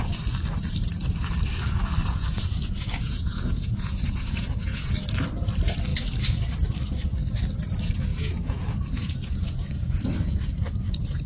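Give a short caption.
A thin stream of water splashing onto soil in a plastic pot: a steady hiss of spatter with many quick small splashes, as the soil fills up with water.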